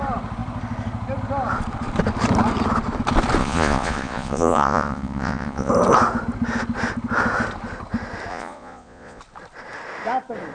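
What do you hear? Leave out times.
Bajaj Pulsar N250's single-cylinder engine running at low speed.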